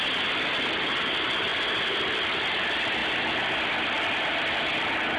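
Perkins 6354 turbocharged six-cylinder diesel engine of a 117 kW generator set running steadily and loudly.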